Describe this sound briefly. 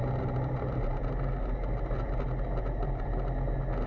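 Foxbat A22LS light aircraft's engine and propeller running, a steady drone with rushing airflow heard inside the cockpit.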